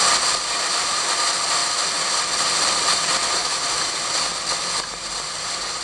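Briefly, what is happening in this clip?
Loud wind noise buffeting a camera sealed in a waterproof case on the outside of a Pontiac Fiero at track speed.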